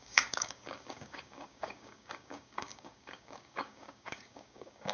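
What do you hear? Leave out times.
Close-miked eating: a person biting and chewing sauced fried chicken.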